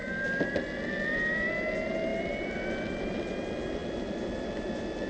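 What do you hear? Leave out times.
Electric skateboard's brushless motor whining and rising steadily in pitch as the board accelerates under full throttle, over the rumble of the wheels on the road and wind.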